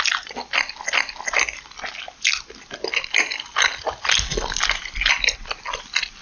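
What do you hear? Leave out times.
Close-miked chewing of tteokbokki, chewy rice cakes in sticky red sauce: a steady run of wet mouth clicks and smacks.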